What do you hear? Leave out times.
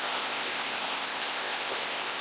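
Waterfall rushing.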